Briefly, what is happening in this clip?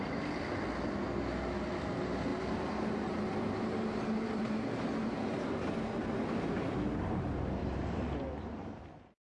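Locomotives moving through a rail yard: a shunting locomotive hauling coaches with a humming motor whose pitch shifts, over a steady rumble of rail and yard noise.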